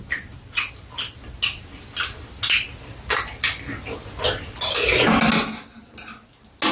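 Metal spoons and chopsticks clicking and tapping against ceramic bowls during a meal of soft tofu stew, a scattered string of short, sharp clinks. There is a longer, louder spell of eating noise about four and a half seconds in.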